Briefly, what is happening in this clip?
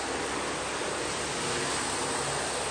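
Wet vacuum pulling foamy cleaning solution off a tile floor through a floor wand: a steady rush of suction over a low motor hum.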